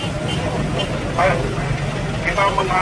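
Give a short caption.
Voices of people talking in the background over a steady low rumble, as from a street with traffic.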